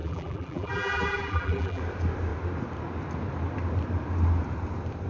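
A single short vehicle-horn toot, a steady pitched blast lasting well under a second, heard about half a second in over a steady low rumble.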